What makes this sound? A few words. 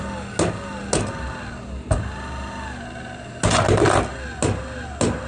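toy coin bank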